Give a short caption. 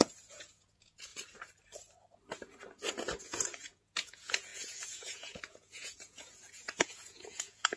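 Paper crinkling and rustling as a spiral-bound notepad is handled and a page turned.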